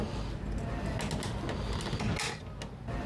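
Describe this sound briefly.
Scattered sharp clicks, knocks and small metallic clinks of hand tools and plastic body panels being worked on a scooter, over a low steady hum.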